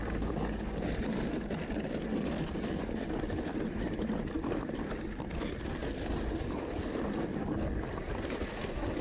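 Lapierre GLP2 electric mountain bike riding up a rocky trail: a dense, steady crunch of tyres over stones, with scattered knocks and rattles from the bike.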